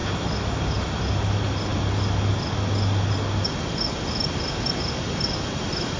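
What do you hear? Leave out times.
Insects chirping, crickets or similar, in a steady high trill with a regular pulsing beat.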